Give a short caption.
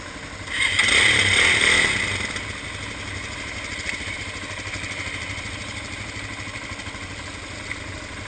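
Dual-sport dirt bike engines running at low revs on a rutted dirt trail.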